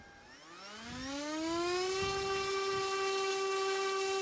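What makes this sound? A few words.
drone motor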